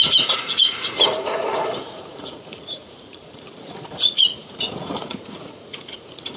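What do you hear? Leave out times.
Small songbirds at a feeder: several short bursts of high chirps and twitters, with the flutter of wingbeats as birds fly in and land.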